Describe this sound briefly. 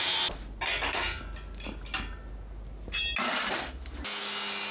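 Angle grinder with a cut-off disc cutting through steel box section, with a short break in the cutting.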